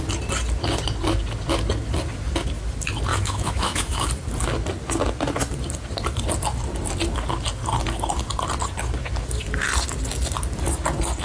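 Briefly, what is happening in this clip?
Close-miked chewing and crunching of raw vegetables and rice eaten by hand.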